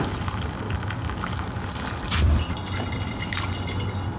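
Sugar syrup poured from a saucepan through a funnel into a glass gallon jug, trickling and splashing as the jug fills. A single dull knock sounds about two and a half seconds in.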